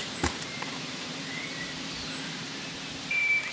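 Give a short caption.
Birds singing and calling in woodland by a lake.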